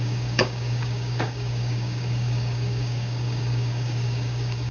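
Steady low kitchen hum with an even hiss under it, and two light clicks about half a second and one and a half seconds in as a plastic sauce bottle is handled.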